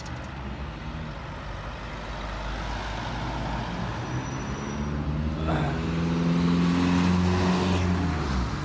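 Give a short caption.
Road traffic passing on a city street, with a steady mix of engines and tyres.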